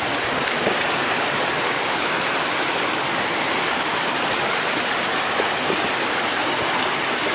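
A rocky creek's water steadily rushing and splashing over stones.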